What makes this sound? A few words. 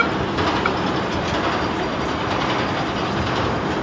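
backup alarm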